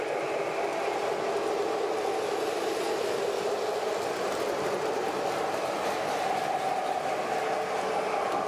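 Lionel-style O-gauge model trains running on three-rail track, giving a steady whir and rumble of motors and wheels as a smoking steam locomotive and heavyweight passenger cars pass close by.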